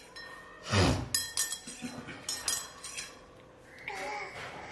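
Spoon clinking against a mug and a plastic food container: several sharp clinks through the first three seconds, with a dull thump, the loudest sound, about a second in. A short vocal sound, likely the toddler's, near the end.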